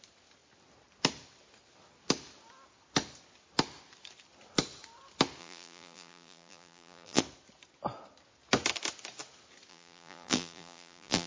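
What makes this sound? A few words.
wood chopping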